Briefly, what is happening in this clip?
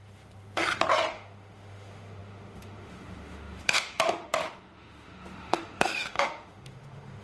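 Steel serving spoon scraping and clinking against the inside of a large metal pot as cooked biryani rice is turned and mixed.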